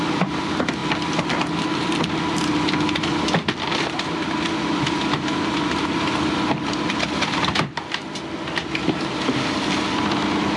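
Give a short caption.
Hyundai crawler excavator's diesel engine running steadily under hydraulic load, with scattered knocks and cracks of old wooden dock boards as the bucket grips and pulls a dock section up out of the water.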